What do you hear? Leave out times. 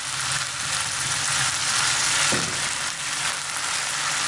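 Boneless chicken strips sizzling in hot oil in a nonstick frying pan. A spatula stirs and turns them now and then.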